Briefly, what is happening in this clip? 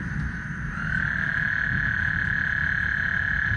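Frogs calling, one long, steady, high-pitched call after another.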